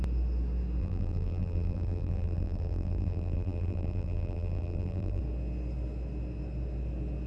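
Freezer running: a steady low hum with a faint constant high whine above it. There is a single click about a third of half a second in.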